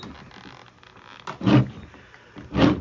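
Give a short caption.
Hoover vacuum's clear plastic dust canister handled on a hard tabletop: a few small clicks.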